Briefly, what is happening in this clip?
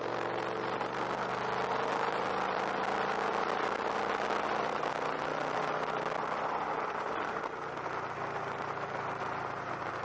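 Victory Cross Roads motorcycle's big V-twin engine running under way, its pitch stepping up and down with throttle and gear changes.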